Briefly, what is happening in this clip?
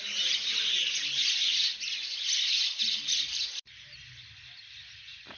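A flock of common mynas chattering and squawking loudly, many calls overlapping.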